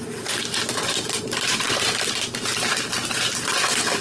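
Crinkling and crackling of a food wrapper handled around a wrap, in irregular clusters of crackles, loudest about two seconds in and again near the end.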